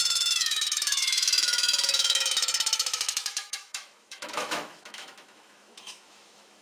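Wind-up mechanical alarm bell ringing: a rapid, continuous run of clapper strikes on the metal gong. About three seconds in, as the bell is pushed under water, the strikes thin out and the ringing dies away, with a splash of water just after.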